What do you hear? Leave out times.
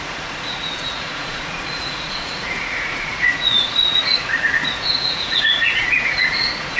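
Nature-sound background track of small birds chirping and twittering over a steady outdoor hiss.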